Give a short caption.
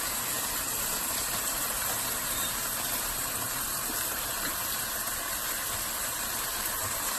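Beef liver frying in a little oil in a pan, a steady sizzle.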